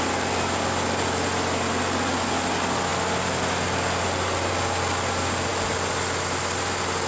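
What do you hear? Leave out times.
Cummins QST30 V12 turbodiesel of an 800 kW DQFAB generator set running steadily, heard from inside its enclosure, with a constant high-pitched whine over the engine's steady low hum.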